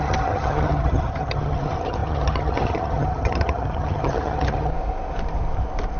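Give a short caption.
Wind buffeting the microphone.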